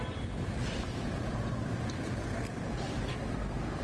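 Loud, steady outdoor rumble of road traffic, heaviest at low pitch, with wind on the microphone.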